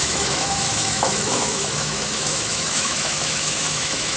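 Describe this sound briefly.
Chopped onion and tomato masala sizzling in oil in a non-stick pan, stirred and scraped with a wooden spatula.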